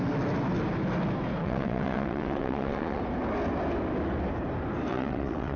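Loud, steady jet noise from a formation of USAF fighter jets passing over.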